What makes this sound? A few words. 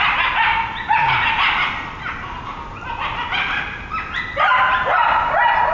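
coyote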